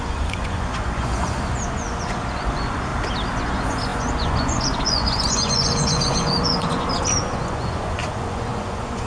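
Small birds chirping and twittering, busiest about halfway through, over a steady low rumble from a distant helicopter.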